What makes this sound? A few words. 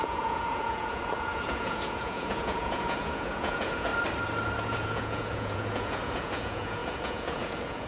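rumble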